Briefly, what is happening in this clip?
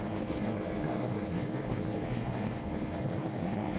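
Steady, loud, low cabin noise of an airliner on its landing approach, heard inside the cabin by the wing: the turbofan engine and rushing airflow, unchanging throughout.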